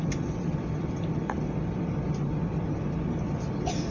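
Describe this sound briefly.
Steady low rumble inside an airliner cabin as it taxis after landing, with engine hum and airframe noise and light ticks now and then.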